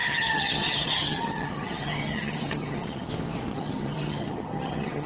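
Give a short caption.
Roosters crowing several times.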